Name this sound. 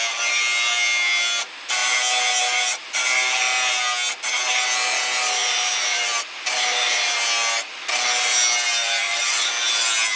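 angle grinder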